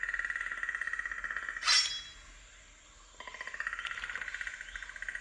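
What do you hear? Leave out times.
Jungle-style ambience.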